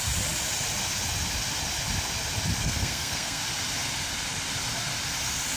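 Steady hissing background noise, with a few low rumbles about one and a half to two and a half seconds in.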